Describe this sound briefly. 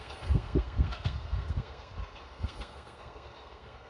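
A JR 251-series electric train moving away along the track, its wheels knocking over the rail joints in a series of clacks that grow sparser and fade as it recedes.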